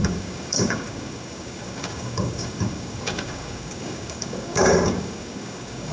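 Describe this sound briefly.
Irregular knocks and slaps of dancers' feet and hands against a studio floor.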